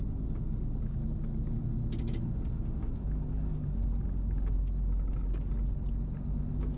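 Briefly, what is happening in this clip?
Mercedes Actros truck's diesel engine droning steadily at low revs, heard from inside the cab as it drives over a rough quarry track, with a few sharp clicks.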